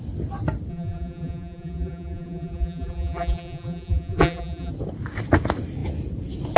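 Axe chopping wood: a few sharp knocks, the first about four seconds in, a quick pair about a second later, and the loudest near the end.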